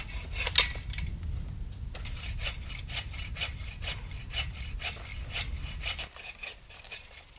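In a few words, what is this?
hand saw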